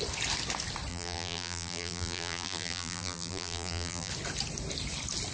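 Water trickling and dripping off a wet fishing net as it is hauled hand over hand out of the water into a wooden canoe, with small splashes and light ticks.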